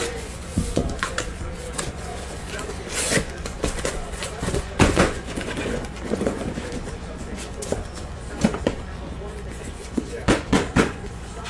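A cardboard shipping case being opened and sealed hobby boxes lifted out and stacked. Cardboard scrapes and rustles are broken by sharp knocks as boxes are set down: the loudest comes about four and a half seconds in, and three quick ones fall near the end.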